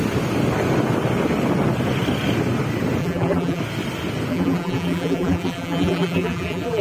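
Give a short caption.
Wind buffeting the microphone on a moving motor scooter, with the scooter's engine and street traffic underneath, rising and falling in strength.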